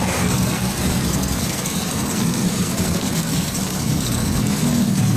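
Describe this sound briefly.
Muddy water gushing out of a PVC pipe outlet and splashing down as a sand water filter is backflushed, flushing out mud sediment.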